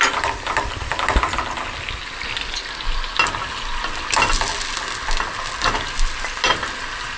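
Sugar, oil, water and cinnamon syrup boiling and sizzling in a frying pan while it is stirred with a wooden spoon. There are a few sharp knocks as chunks of ripe plantain are pushed off a plate into the pan with the spoon.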